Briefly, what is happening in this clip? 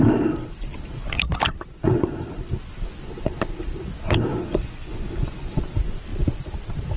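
Muffled underwater sound picked up by a camera in the sea.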